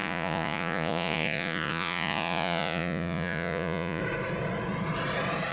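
A steady, loud engine-like drone whose tone sweeps slowly up and down in a swirling, phasing pattern, like an aircraft passing.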